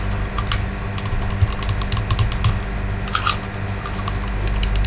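Small black plastic fountain-pump nozzle fittings clicking and tapping against each other as they are handled and pushed together, a sharp pair of clicks at the start and scattered lighter ones after.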